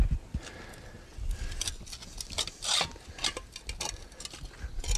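Steel spade blade scraping and clinking against paver stones and digging into mulch and soil as a glued ring of pavers is pried up out of the ground. There are a few low thumps near the start and a louder scrape about three seconds in.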